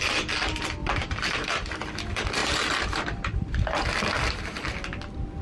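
Wrapping paper crinkling and tearing as it is pulled off a small, heavily taped gift box, a dense crackle that dies down about four and a half seconds in.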